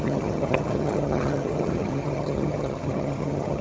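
Jacuzzi jets churning the water: a steady rushing and bubbling close to the phone's microphone, with a faint click about three-quarters of a second in.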